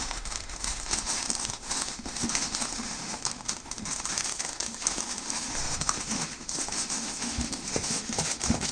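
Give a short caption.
A cardboard box being opened: a knife scrapes and clicks through the packing tape and flaps.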